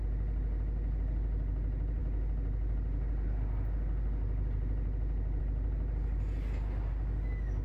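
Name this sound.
bus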